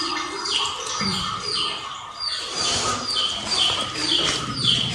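A bird chirping over and over, faint, each a short falling note, about two a second.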